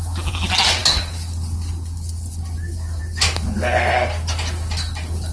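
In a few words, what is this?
sheep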